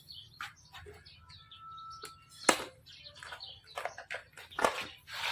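Scattered clicks and knocks of a plastic engine-oil jug being picked up and handled, with one sharper click about halfway and a brief rustling scrape near the end.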